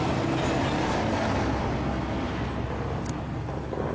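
A road vehicle going by: a rushing rumble that is loudest at the start and slowly fades away, with a single light click about three seconds in.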